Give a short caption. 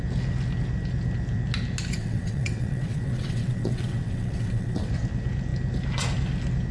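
Two large spoons stirring and folding mayonnaise-dressed macaroni salad in a stainless steel mixing bowl: wet squishing, with a few irregular clicks of the spoons against the steel, over a steady low hum.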